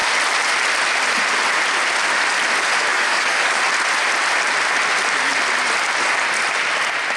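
Audience applauding: steady, dense clapping that eases off near the end.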